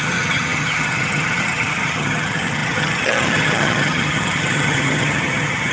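Diesel engine of a Hino Mega six-wheel dump truck running at low revs, a steady low rumble, with one sharp bang about halfway through.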